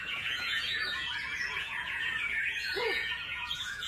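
Birdsong: a caged white-rumped shama (murai batu) singing a dense run of quick chirps and whistles, with a short, lower squawk about three seconds in.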